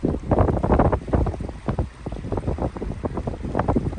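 Wind buffeting the microphone in loud, irregular gusts, with small waves of the incoming tide washing over flat sand beneath it.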